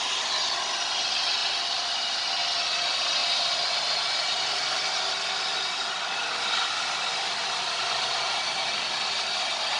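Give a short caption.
Electric sawmill saw running and cutting through timber, a loud, steady, high-pitched noise.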